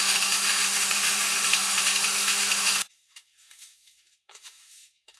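Electric blender running at full speed, grinding Oreo cookie crackers into crumbs: a loud, steady motor hum over a rushing grinding noise that cuts off suddenly about three seconds in. A few faint taps follow.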